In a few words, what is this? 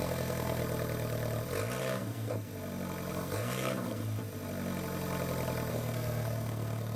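car engine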